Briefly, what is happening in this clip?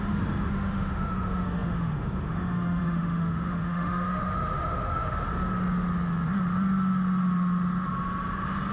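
Motorcycle engine running at road speed under a constant rush of wind and road noise.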